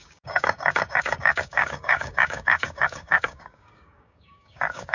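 Stone roller rocked and pressed over a stone grinding slab (shil-nora), crushing onion, garlic, ginger and chillies into paste: a rhythmic rasping crunch at about four strokes a second. The strokes stop for about a second and start again near the end.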